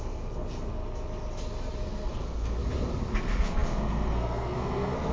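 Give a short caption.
Mercedes-Benz O 405 N city bus running in service with a steady low engine drone and a few knocks and rattles.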